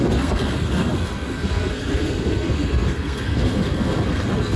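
Union Pacific coal cars rolling past, with a steady loud rumble of steel wheels running on the rails.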